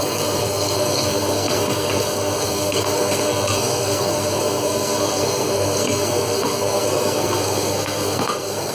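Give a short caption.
Diced courgettes sizzling in a frying pan as they are stirred and tossed with a spatula, the spatula scraping and clicking against the pan.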